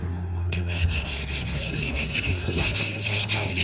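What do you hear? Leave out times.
A88 steel golok (machete) blade being scraped back and forth over a whetstone in steady sharpening strokes.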